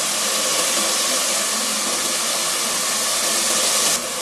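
Steady, even hiss with no distinct knocks or clicks.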